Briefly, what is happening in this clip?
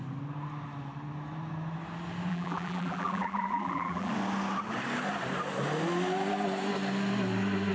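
Peugeot 106 rally car's engine driven flat out, its note climbing under acceleration and dropping at gear changes and lifts for corners.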